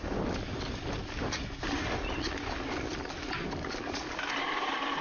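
Mountain bike riding fast down a dirt singletrack. Wind buffets the microphone with a heavy rumble, and the bike gives a constant run of rattles and clicks over the bumpy ground. Near the end a higher-pitched sound rises briefly above the noise.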